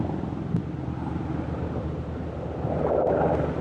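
Wind on an outdoor webcam microphone: a steady low rush, with a small click under a second in and a louder gust swelling about three seconds in.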